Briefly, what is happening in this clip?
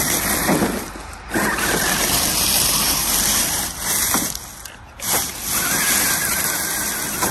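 1:10 scale RC crawler's brushed electric motor and gear drivetrain whining as it drives over rough ground, with knocks and scrapes from the chassis and tyres.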